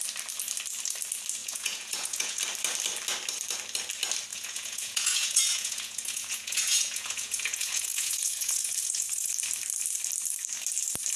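Flour-coated macaroni deep-frying in hot oil in a kadai: a steady crackling sizzle, with two louder bursts of crackle about halfway through. The pieces are still pale, not yet fried to golden brown.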